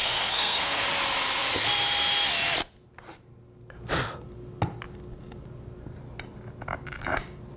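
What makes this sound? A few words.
cordless drill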